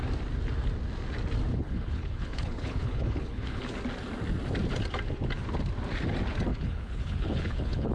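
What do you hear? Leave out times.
Wind buffeting a GoPro Hero 8 Black's microphone as a mountain bike rolls along a dry dirt trail covered in leaves, with tyre noise and frequent knocks and rattles from bumps in the trail.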